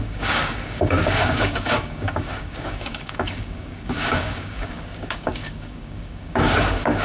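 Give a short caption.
A hand kneading crumbly flour dough in a stainless steel bowl.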